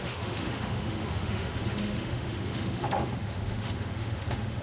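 An engine idling steadily with a low hum, overlaid by a few knocks and rattles, the loudest about three seconds in, as motorbikes are wheeled over a wooden plank onto a ferry deck.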